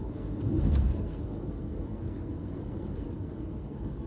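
Steady road and engine rumble inside a moving car's cabin, with a brief, louder low thump about a second in.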